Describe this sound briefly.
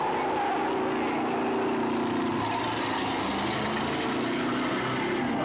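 Several race car engines running hard around a short oval, the engine note rising and falling as the cars pass through the turns.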